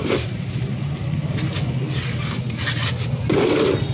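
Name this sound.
metal parts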